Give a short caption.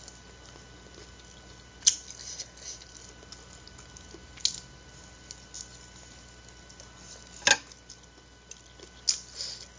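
Close-up eating sounds: chewing of fried instant noodles and crispy fried chicken, with many short wet mouth clicks and crackles and now and then a sharper click or knock.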